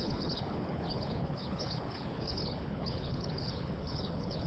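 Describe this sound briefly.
Outdoor ambience: a steady hiss with frequent short, high chirps scattered through it.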